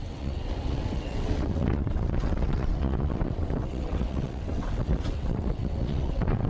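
Wind rushing and buffeting over a rider's camera microphone on an inverting flat ride as it swings through repeated inversions; a steady heavy roar.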